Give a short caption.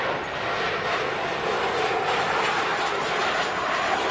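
Boeing 737-500 airliner's CFM56 turbofan engines running at low approach power as it comes in to land. A steady jet noise with a faint high whine that drifts slowly down in pitch.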